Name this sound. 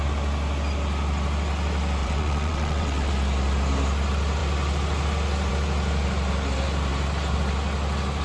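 diesel engine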